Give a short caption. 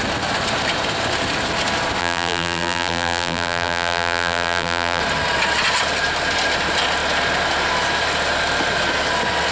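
Atlas 1300 excavator's air-cooled three-cylinder Deutz diesel running steadily under load while the arm crushes and folds a car body, with scattered crunches of bending sheet metal.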